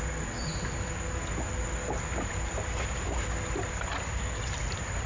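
Outdoor ambience: a steady low rumble, a continuous high-pitched insect drone and a few faint ticks, with two brief high chirps.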